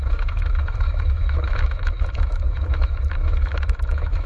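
Steady low rumble of wind and motion on the microphone of a camera riding a dog-sled cart in motion, with scattered clicks and rattles from the cart running over the trail.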